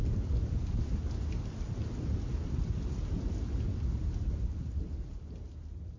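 Rain and thunder: a deep rolling rumble under a light hiss of rain with scattered drop ticks, slowly fading out.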